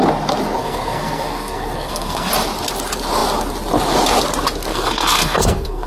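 Rustling and handling noises with a few sharp clunks as a car door is opened and someone gets into the driver's seat. The loudest clunk comes near the end.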